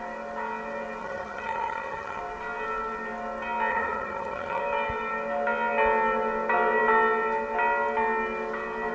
Myslenice, Poland - (883) Distant bells
Distant bells recorded from a hill.
Recorded with Olympus LS-P4.
powiat myślenicki, województwo małopolskie, Polska, 15 January 2022, 12:00